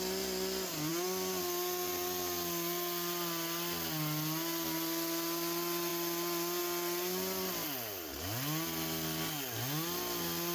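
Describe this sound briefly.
Gas chainsaw cutting into a large log. The engine runs near full throttle and its pitch sags and recovers again and again as the chain bites into the wood.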